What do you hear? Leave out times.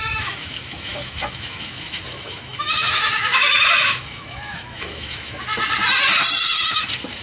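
Goats bleating, about a dozen wavering, quavering calls one after another, some in quick pairs.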